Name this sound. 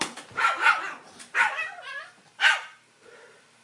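dog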